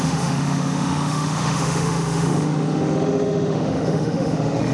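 Hot rod engines running at low revs as the cars cruise slowly past one after another: a steady, low engine note.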